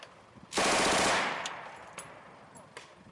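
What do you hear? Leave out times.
Four short bursts of automatic machine-gun fire, the third one the longest, each fading away in an echo.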